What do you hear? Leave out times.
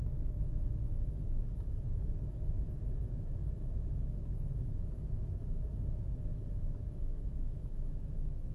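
Car driving slowly, recorded from inside the cabin by the dashcam's built-in microphone: a steady low engine and tyre rumble.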